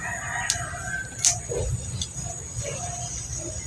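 Sweet potato shoots being cut: two short, sharp snips, a faint one just under a second in and a louder one about half a second later.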